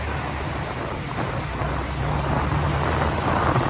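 Motorcycle riding along, its engine a steady low drone under dense wind rush on the microphone.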